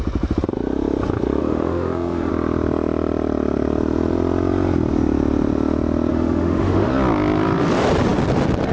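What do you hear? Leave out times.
Suzuki DR-Z400SM's single-cylinder four-stroke engine accelerating hard, its pitch rising as the revs climb through the gears.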